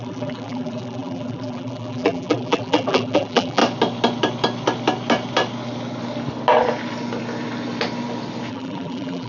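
A quick run of sharp metallic taps, about five a second for some three seconds, then a louder clack and a single click, from cans and steel pans being handled. A steady low hum runs underneath.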